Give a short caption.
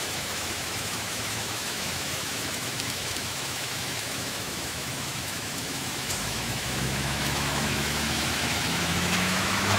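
Steady outdoor rain falling in a residential area.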